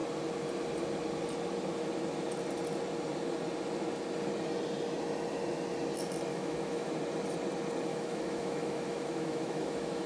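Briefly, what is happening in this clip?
A ventilation fan running steadily with a constant hum, joined by a few faint ticks.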